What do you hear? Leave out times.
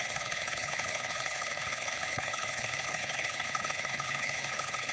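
Georges Carette model 2317 vertical toy steam engine, about 125 years old, running steadily under steam: a fast, even chuffing of exhaust with steam hiss.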